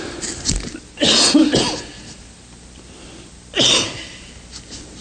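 A man coughing: two coughs about a second in, and one more about three and a half seconds in.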